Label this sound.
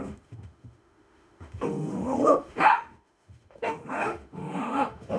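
puppy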